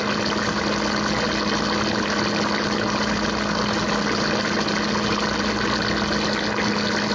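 Maggi noodles in a thin masala broth bubbling and sizzling in a nonstick pan while a spatula stirs them, with a steady low hum underneath.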